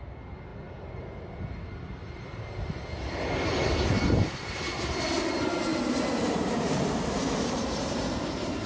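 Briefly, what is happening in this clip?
Jet engines of an Airbus A320-family airliner on final approach with gear down, passing low overhead.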